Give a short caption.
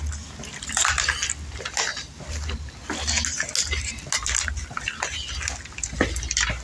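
Someone chewing and crunching a crunchy snack close to the microphone, with irregular clicks and low thumps from the phone being carried while walking.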